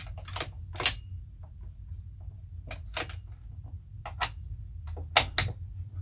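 Irregular sharp clicks and taps of metal and plastic parts being handled inside the top of a Kenmore 158-series sewing machine while a drop-in pattern cam is changed, about ten in all, the loudest about a second in and three more close together near the end.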